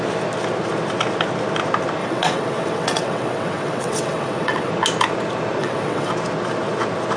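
A few light metal clinks and taps of hand tools as a nut driver is picked out of a pile of tools and fitted onto a screw in a small engine's housing, the loudest about two and a half seconds in. A steady hum runs underneath.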